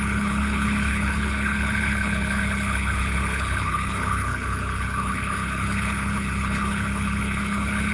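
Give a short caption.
ATV engine running steadily as the quad rides along a rough trail, its note holding at a fairly even pitch and level.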